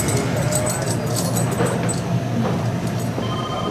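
Light metallic jingling and clicking of a bracelet being handled, for about the first two seconds, over a low room hum. A faint thin tone sounds near the end.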